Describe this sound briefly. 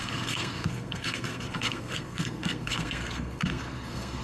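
Small plastic spoon stirring gummy candy mix in a plastic tray well, clicking and scraping against the hard plastic sides and bottom in light, uneven taps.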